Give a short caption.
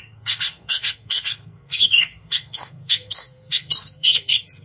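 Long-tailed shrike singing: a fast, varied run of sharp chirps, rapid trills and downward-sweeping whistled notes.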